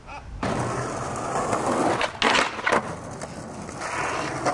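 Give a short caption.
Skateboard wheels rolling on asphalt.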